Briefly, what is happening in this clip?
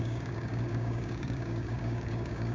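1958 Massey Ferguson 35 tractor's four-cylinder engine, running on TVO, pulling steadily along the road at an even engine speed.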